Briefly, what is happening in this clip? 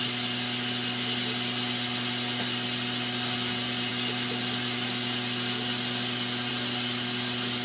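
BR Standard Class 4MT 2-6-0 steam locomotive standing with steam hissing steadily.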